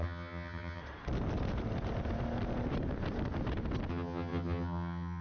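Heavy wind rushing and buffeting over the microphone of a Honda Transalp 700 riding at speed, with its V-twin engine running underneath. The loud wind starts suddenly a little over a second in and cuts off suddenly near the end, with a quieter steady hum before and after it.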